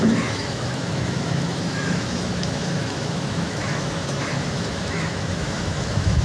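Rain falling steadily on clay-tiled roofs and trees, an even hiss.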